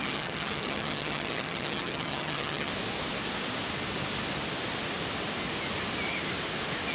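Steady, faint outdoor hiss of natural ambience, with small, high-pitched bird chirps scattered through it, clustered in the middle.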